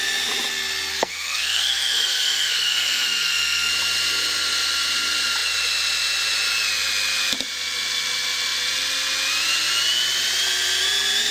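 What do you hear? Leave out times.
Cordless drill motor whining as it spins a Vortex Power Mixer paddle in a 5-gallon pail of paint.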